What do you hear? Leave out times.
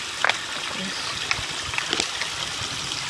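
Crinkles and clicks of a soft plastic squeeze pouch being handled while a Sawyer Mini water filter is screwed onto it: a scattered series of short sharp sounds.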